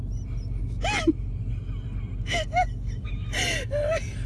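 A pug whining in short high calls while waiting for food, about five of them, the first about a second in and sliding down in pitch.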